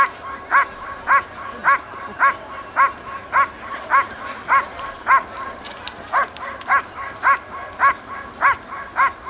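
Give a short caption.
Dog barking steadily and rhythmically at a protection helper holding a padded sleeve, guarding him.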